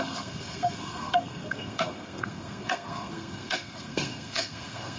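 Cleaver chopping garlic on a thick round wooden chopping block: about eight sharp, irregular knocks, the loudest in the middle.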